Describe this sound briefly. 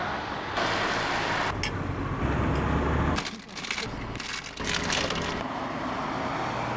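Outdoor street noise.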